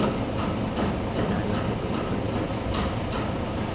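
Steady low mechanical rumble with scattered light metallic clicks and taps from hands working on a truck's air compressor.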